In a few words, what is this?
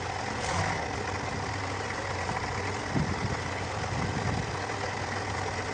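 wheel loader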